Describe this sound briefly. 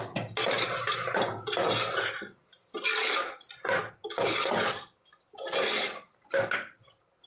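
A metal spoon scraping and stirring chunks of mutton in a metal pressure cooker. Scattered clicks come first.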